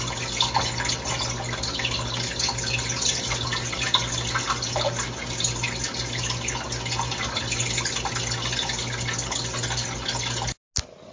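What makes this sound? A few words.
room tone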